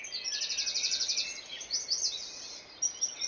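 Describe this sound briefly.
Several songbirds singing and calling over one another.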